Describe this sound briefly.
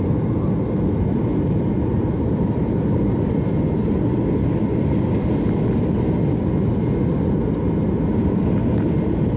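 Boeing 737 jet engines at takeoff thrust, heard inside the cabin.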